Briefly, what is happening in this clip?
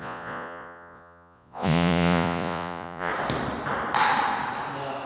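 Table tennis ball clicking back and forth off paddles and table during rallies, with voices in the background.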